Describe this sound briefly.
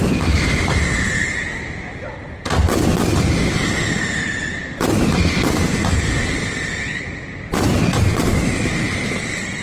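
Aerial firework shells bursting overhead.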